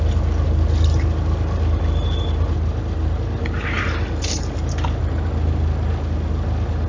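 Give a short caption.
Fishing boat's Yanmar diesel engine idling with a steady low hum. Over it come scattered taps and wet scrapes of a knife on a cutting board as a fish is filleted.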